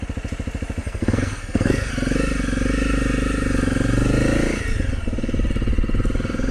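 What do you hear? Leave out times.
Adventure motorcycle engine running at low revs with an even pulsing beat while rolling slowly on a gravel road.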